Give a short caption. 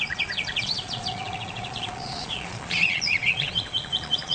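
Songbird chirping: fast runs of repeated high chirps and trills with some down-slurred whistled notes, continuous throughout.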